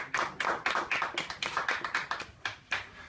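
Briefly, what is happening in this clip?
Clapping from a small group of people right after a band piece ends.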